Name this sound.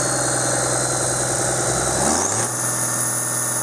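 diesel engine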